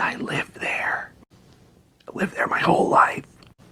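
A man whispering two short phrases, the second starting about a second after the first ends.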